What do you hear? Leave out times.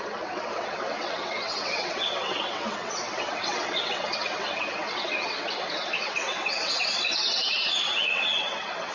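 Small birds chirping and calling in the background.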